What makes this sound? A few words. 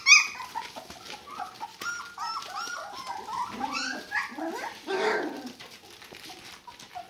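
puppy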